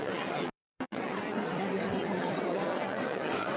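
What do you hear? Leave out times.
Crowd chatter: many people talking at once in a busy, crowded hall, with no single voice standing out.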